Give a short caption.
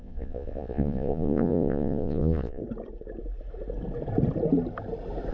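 Ocean surf heard through an action camera half in and half out of the water: muffled underwater rumbling and gurgling of churning water, broken by several loud surges as waves break over the camera.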